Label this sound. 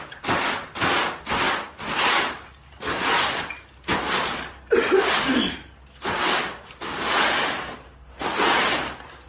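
scraping strokes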